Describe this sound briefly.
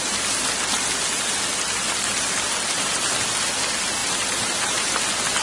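Steady rain falling on the surface of a pond: an even hiss of many drops landing on water.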